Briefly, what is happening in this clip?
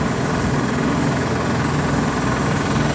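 Asphalt paver's diesel engine running steadily at an even pitch.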